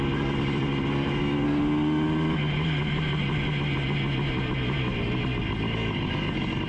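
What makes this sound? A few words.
motorcycle engine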